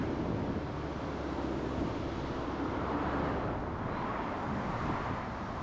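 Steady road noise from a car driving along a street: tyre rumble and engine hum with wind buffeting the microphone, swelling a little around the middle.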